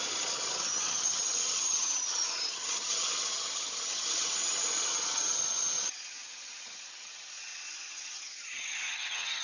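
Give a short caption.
Bosch GCO 2000 abrasive cut-off saw spinning up to a high whine and grinding through red steel square tubing, its pitch dipping and wavering as the wheel bites into the metal.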